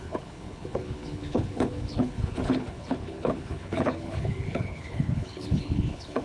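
Irregular light clicks and knocks of a plastic lawnmower wheel being handled and seated on its axle with new flanged ball bearings. An intermittent low buzzing hum comes and goes behind them.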